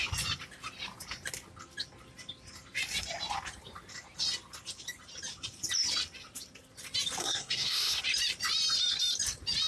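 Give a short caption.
Young finches in an aviary chirping.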